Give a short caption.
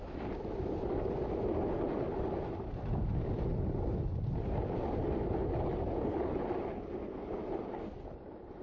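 A snowboard scraping over packed snow during a run, the sound swelling and easing with each turn, with wind buffeting the microphone.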